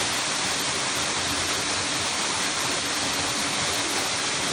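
Waterfall cascading over a rock face: a steady rush of falling water.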